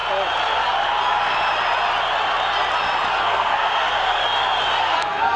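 Arena crowd noise: a steady din of many voices cheering and shouting.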